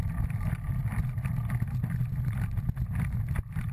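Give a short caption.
A small engine running steadily at an even pace, a low drone with a thin, faint whine above it and no breaks.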